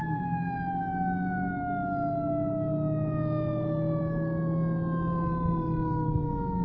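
Fire engine siren: one long wail sliding slowly down in pitch, then winding back up sharply near the end.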